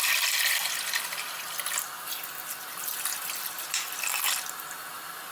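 Liquid poured from a jug in a steady stream into a pot of dry pasta, splashing loudest in the first second and then running on more quietly as the pot fills. A single sharp click about four seconds in.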